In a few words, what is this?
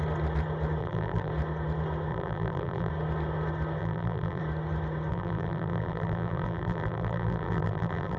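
ATV engine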